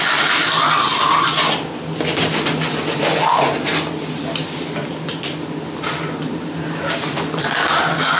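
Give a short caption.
Manual toothbrush scrubbing teeth.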